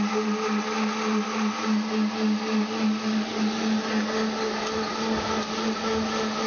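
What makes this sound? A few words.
blender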